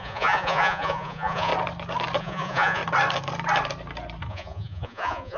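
A five-month-old Belgian Malinois growling steadily while it grips and tugs a towel in bite-drive training; the growl stops about five seconds in.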